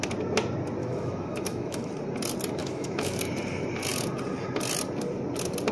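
Ratcheting offset service wrench clicking as it turns a 3/8"-16 plug tap cutting threads into the steel freezer door frame, in short irregular runs over a steady low background hum.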